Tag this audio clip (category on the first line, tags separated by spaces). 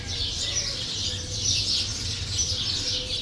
Soundscapes > Nature
nature outdoor birds summer field-recording italy freesound20 ambience dawn